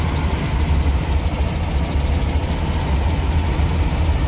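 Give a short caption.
Light helicopter's engine and rotor droning steadily in cruise flight, heard from inside the cabin, with a strong low hum.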